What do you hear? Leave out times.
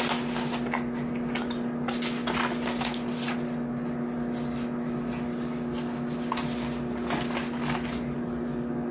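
Samsung combination microwave oven running on its oven setting: a steady hum.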